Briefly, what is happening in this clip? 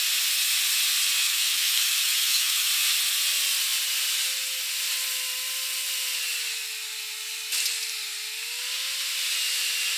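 Driving noise of a 1991 Saab convertible with the top down, played fast-forward: wind and road rush turned into a high hiss, over a steady whine that slowly wavers in pitch.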